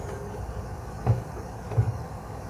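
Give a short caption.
Komatsu crawler excavator's diesel engine running steadily as it digs.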